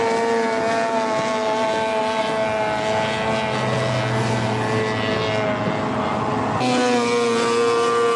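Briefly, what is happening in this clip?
Racing outboard motorboat engines running at high revs, a steady high-pitched whine.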